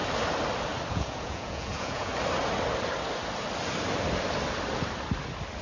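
Small waves breaking and washing onto a pebble beach, with wind gusting across the microphone in low, uneven thuds.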